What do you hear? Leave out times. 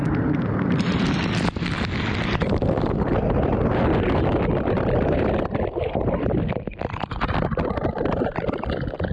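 Loud rushing and splashing water from a lazy-river waterfall pouring over a waterproof GoPro, a dense roar that buffets the microphone.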